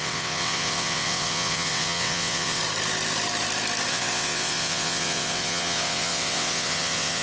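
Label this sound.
tractor engine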